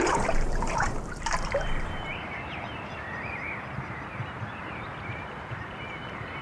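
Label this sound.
pouring water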